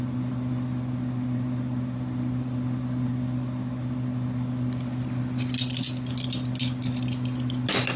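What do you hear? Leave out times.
Ring of metal measuring spoons jangling and clinking while vanilla is measured out.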